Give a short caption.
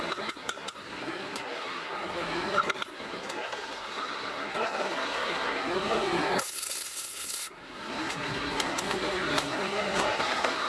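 Metal hammer tapping a large steel flange to seat it true in a lathe chuck: a string of sharp separate knocks.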